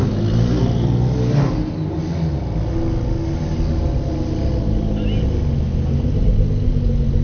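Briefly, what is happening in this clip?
Nissan GT-R R35's twin-turbo V6 running at low revs as the car pulls slowly away in traffic, its note rising and falling. In the later part, another car's engine idles steadily and is blipped several times, the revs sweeping up and dropping back.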